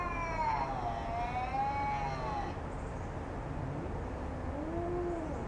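Two domestic cats yowling at each other in a standoff: a long wavering high yowl lasting about three seconds, then a lower drawn-out yowl, and another high yowl beginning near the end. These are territorial warning yowls between the cats squaring off.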